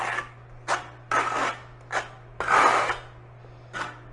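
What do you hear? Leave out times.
Steel notched trowel scraping thin-set mortar onto the back of a concrete tile, burning it in with repeated firm strokes.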